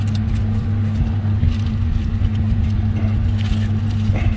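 Steady low electrical hum, with a few light clicks and taps as metal change gears are handled and fitted on a Myford Super 7 lathe's gear train.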